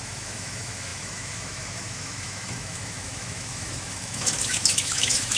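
A floured Mediterranean horse mackerel frying in oil in a pan: a steady sizzle that grows into denser crackling and spitting about four seconds in.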